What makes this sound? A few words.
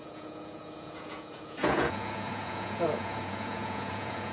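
spoon and pan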